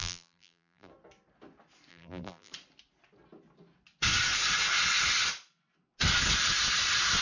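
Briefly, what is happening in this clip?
Compressed-air blow gun on an air compressor hose, blasting dust and dirt off a pistol in bursts. Clicks and clatter of the hose fitting being handled come first.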